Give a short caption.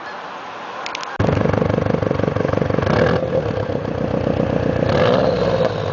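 2004 Subaru WRX's turbocharged flat-four through an HKS turbo-back exhaust: a drive-by fading as the car moves away.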